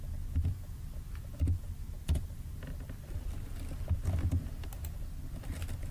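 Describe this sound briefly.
Computer keyboard keys and mouse buttons clicking at irregular intervals, some clicks in quick pairs, over a steady low hum.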